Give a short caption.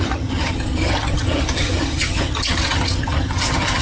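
Metal spoon scraping and tapping against a foil tray as a creamy topping is spread and pressed down, with light foil crinkling. The scrapes come in short, irregular strokes among scattered clicks, with a steady low hum underneath.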